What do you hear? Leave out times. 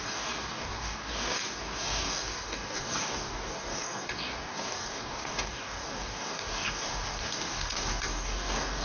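Handling noise from an old Optimus 415 paraffin blowtorch being stripped of the cord wrapped round it: irregular clicks, taps and rustles of metal parts and string being worked by hand and with side cutters.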